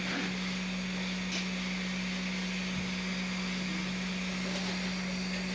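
SMD hot-air rework station handpiece, nozzle removed, blowing hot air steadily with a constant hum while it heats the underside of a printer logic board to melt the solder holding a USB port. Two faint clicks come about half a second and about one and a half seconds in.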